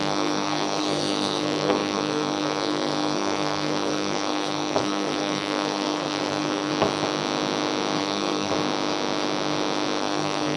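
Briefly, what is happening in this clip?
Steady electrical hum made of many even, unchanging tones.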